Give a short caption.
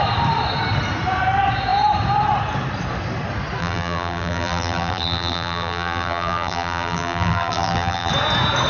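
Basketball game on a hardwood court in a large gym: the ball dribbled and bouncing in many sharp strikes, under players and spectators calling out.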